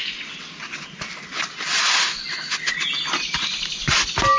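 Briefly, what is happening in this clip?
Ceramic mortar and pestle pounding fresh herbs.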